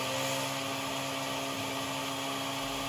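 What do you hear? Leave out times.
Countertop blender motor running steadily on the chile poblano sauce.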